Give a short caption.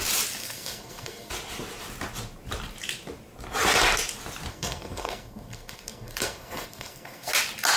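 Hands handling a trading-card box and tearing open a foil card pack: irregular rustling and crinkling of the wrapper and cardboard.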